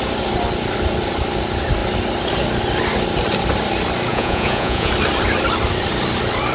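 1/8-scale electric off-road RC buggies running on the track, their motors whining up and down in pitch a few times over a steady outdoor noise bed with a low rumble.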